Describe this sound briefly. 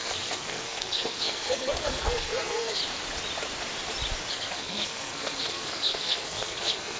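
A lamb suckling from a hand-held milk bottle: irregular wet sucking and smacking clicks over a steady outdoor hiss.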